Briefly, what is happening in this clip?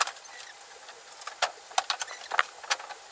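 Hands working the lead wires and insulating sleeves of an electric fan motor's copper stator winding: a scatter of small, irregular clicks and ticks.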